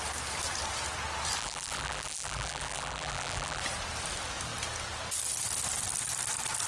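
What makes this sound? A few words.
river water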